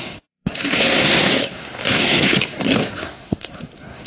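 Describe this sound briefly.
Workshop tool sounds.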